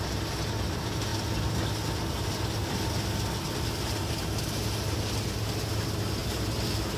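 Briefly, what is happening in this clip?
An engine or motor running steadily at one pitch, with a constant low hum and no change in speed.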